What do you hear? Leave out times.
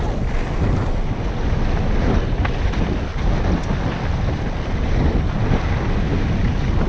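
Wind rushing over the camera microphone on a mountain bike descending a dirt singletrack: a loud, steady rush, with a few sharp clicks and rattles from the bike.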